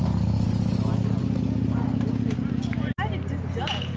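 Steady low drone of an idling engine under indistinct crowd chatter; the drone drops a little in level after about three seconds.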